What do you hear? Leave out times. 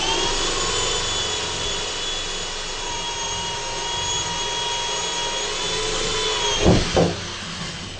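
Corded electric drill with a hole saw cutting into the wall of a plastic 55-gallon drum.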